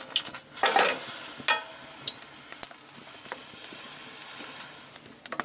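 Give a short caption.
Intermittent clanks, knocks and scrapes of metal cooking gear on a wood-burning tent stove: the stove door is handled, and the cast iron Dutch oven's lid is lifted.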